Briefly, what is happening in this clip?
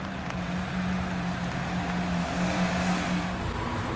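A motor vehicle running nearby, its engine a steady low hum.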